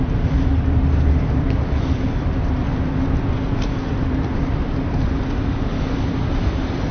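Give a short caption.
Street traffic noise.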